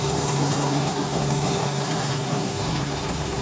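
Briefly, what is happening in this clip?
Rockster R1100 mobile impact crusher plant running with a steady engine hum.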